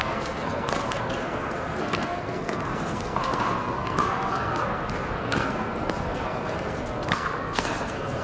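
Pickleball paddles hitting plastic balls in irregular sharp pops from several courts at once, over a steady din of background voices in a large hall.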